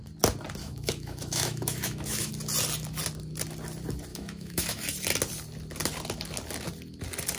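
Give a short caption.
Clear plastic wrap crinkling and tearing as it is pulled off a cardboard parcel, in irregular rustles and crackles.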